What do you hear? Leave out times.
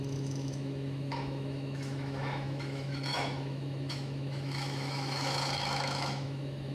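Wood lathe running with a steady low hum while a carbide-insert turning tool scrapes the spinning wood blank in short cuts.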